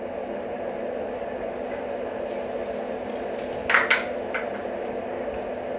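Plastic toy pieces clacking as a toddler handles a toy train track: two short clacks about three and a half seconds in and another near the end, over a steady low room hum.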